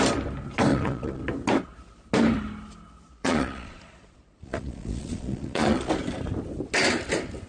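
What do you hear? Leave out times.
Repeated hammer blows on a steel building frame, knocking wooden boards loose during demolition.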